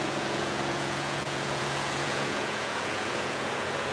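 Steady room noise: an even hiss with a faint low hum whose tones shift slightly about halfway through.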